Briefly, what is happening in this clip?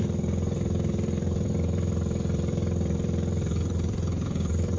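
Small engine of a motorised outrigger fishing boat running at a steady speed while trolling.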